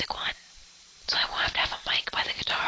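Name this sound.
whisper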